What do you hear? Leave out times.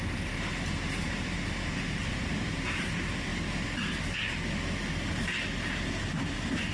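Hotpoint Aquarius TCL770G condenser tumble dryer running in its cool-tumble stage, the drum turning without heat: a steady low hum with irregular light clicks and knocks throughout.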